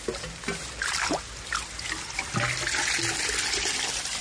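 Water trickling and splashing in shallow muddy water as a tube eel trap is handled and lifted out, with a few short knocks in the first second or so.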